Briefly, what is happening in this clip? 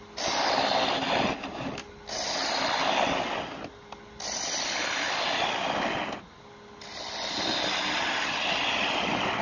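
Turning tool cutting into a spinning walnut blank on a wood lathe, hollowing out the inside of a box.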